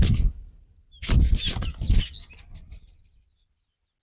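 Hands rubbing and scrunching a man's hair in quick, rough strokes during a vigorous head massage. The strokes pause briefly, start again, fade, and stop abruptly a little after three seconds in.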